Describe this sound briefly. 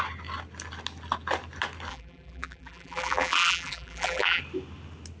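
Irregular crunching and rustling as an orchid's root ball of moss and potting substrate is worked loose from a cut-open clear plastic pot.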